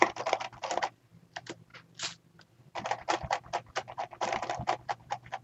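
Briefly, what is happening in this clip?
Rapid scratchy dabbing of paint onto a journal page through a plastic stencil, in two bouts of quick taps with a short pause between them.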